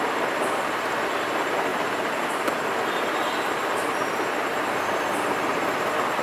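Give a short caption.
Steady, even background hiss at a constant level, with faint scattered high ticks.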